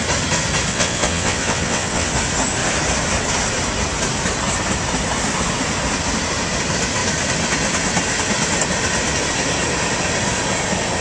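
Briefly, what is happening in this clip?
Freight train cars rolling past at close range.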